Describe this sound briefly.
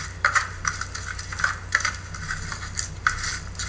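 Plastic spatula scraping thick coconut chutney out of a steel bowl and stirring it into the tempering in a plastic bowl. The scrapes and light clicks come in a continuous, irregular run.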